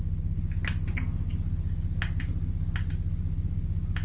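Several faint, sharp clicks of remote-control buttons being pressed, spread over a few seconds, over a steady low electrical hum.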